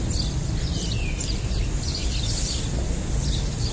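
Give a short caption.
Steady low outdoor background rumble, with small birds chirping now and then throughout.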